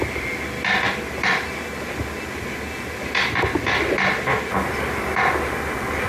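A scattering of short, light taps and clicks in a quiet room, about ten in all, with a quick run of them a little past the middle.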